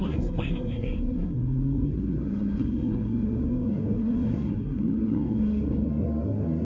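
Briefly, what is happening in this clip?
Whipple-supercharged Ford F-150's V8 heard from inside the cab.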